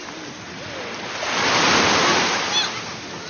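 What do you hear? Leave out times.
Ocean surf.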